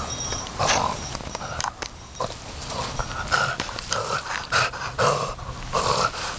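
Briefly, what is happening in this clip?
A Cavalier King Charles spaniel making a series of short, repeated dog noises close to the microphone.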